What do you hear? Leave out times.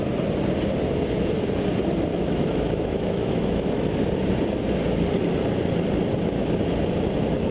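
Rental go-kart engines running hard, heard close from on board a kart; the engine note rises and falls again and again as the throttle is worked through the corners.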